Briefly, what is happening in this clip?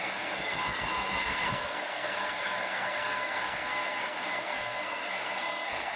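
Handheld hair dryer running steadily, blowing air onto a dog's wet fur: a constant rush of air with a steady whine.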